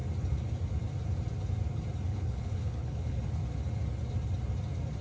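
A steady low mechanical rumble with a faint hiss over it, and a light click near the end.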